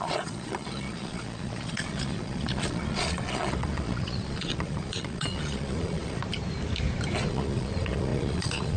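Eating sounds: irregular sharp clicks and clinks of a metal spoon against a ceramic plate, mixed with chewing, over a steady low rumble.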